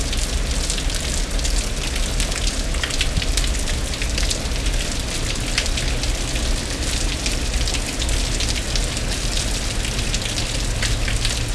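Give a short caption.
Heavy rain falling steadily on grass and pavement: an even hiss with many sharp drop ticks.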